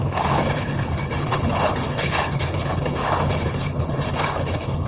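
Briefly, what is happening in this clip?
Dry sand-cement lumps crushed and crumbled by hand: irregular gritty crunching as the chunks break, with powder and grit rubbed and sifted through the fingers.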